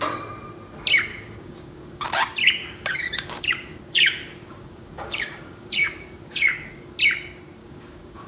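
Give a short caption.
Budgerigar chirping.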